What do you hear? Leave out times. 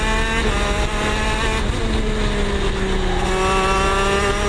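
Onboard sound of a KZ shifter kart's 125cc two-stroke engine racing, its pitch climbing hard under acceleration and falling away into corners, over and over through the lap.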